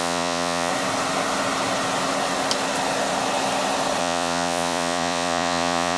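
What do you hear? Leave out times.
Hot-air rework station blowing a steady stream of hot air with a constant motor hum, reflowing the solder under a QFN chip on a breakout board.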